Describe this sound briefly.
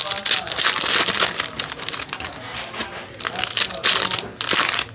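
Foil trading-card pack wrappers being torn open and crinkled, in irregular bursts of crackling and rustling.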